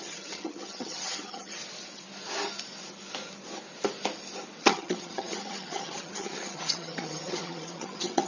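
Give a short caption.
Hand kneading a stiff rice-flour chakli dough on a wooden board: irregular soft rubbing and pressing.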